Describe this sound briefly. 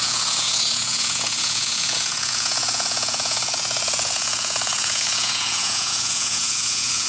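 180-grit sandpaper held against the spinning shaft of a 1955-56 Fedders fan motor, a steady rasping hiss with a fast flutter that starts abruptly, over the motor's low hum. The paper is polishing surface rust off the shaft as it turns.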